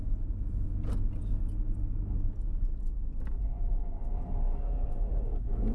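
A car or truck driving along a dirt road, heard from inside the cab: a steady engine and tyre rumble, with occasional short knocks and rattles as it goes over bumps.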